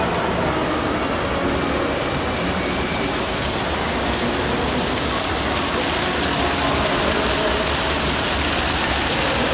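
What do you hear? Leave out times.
Fountain water jets splashing into a pool: a steady rush of falling water.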